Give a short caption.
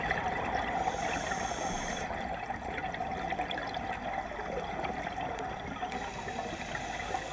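Underwater sound of a scuba diver breathing through a regulator.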